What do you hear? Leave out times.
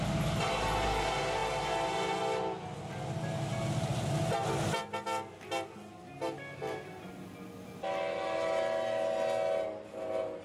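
Diesel locomotive air horns sounding long, chord-like blasts as freight trains pass, over engine rumble and rail noise. The sound changes abruptly several times as different trains' horns follow one another.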